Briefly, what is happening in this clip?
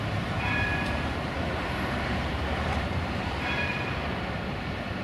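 Astra Siemens Imperio tram coming down off a low-loader trailer onto the rails. There is a low rumble and a few sharp metallic clanks.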